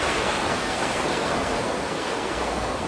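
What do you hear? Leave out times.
Small sea waves breaking and washing up a sandy beach.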